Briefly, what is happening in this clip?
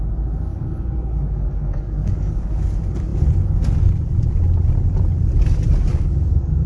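Car interior noise while driving: a steady low rumble of engine and tyres on the road, with a faint steady whine above it and a few brief thumps.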